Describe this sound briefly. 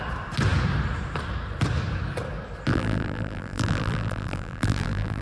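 A basketball bouncing on a hardwood gym floor as it is dribbled.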